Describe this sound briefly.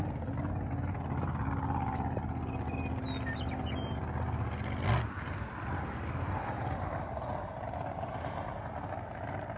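A steady motor drone.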